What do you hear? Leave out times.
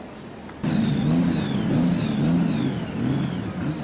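Police motorcycle escort riding past.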